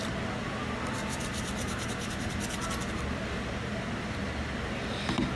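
Handling noise: faint quick scratching for a couple of seconds over a steady background hum, then one sharp knock near the end.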